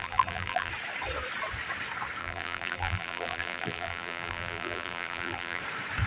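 Spring water trickling out from between rocks and running along a small stream channel: a soft, steady watery hiss with scattered small ticks.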